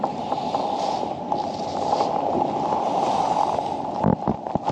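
Steady gurgling water noise around a pedal kayak, then a quick cluster of sharp knocks and rubs about four seconds in as a hand handles the camera.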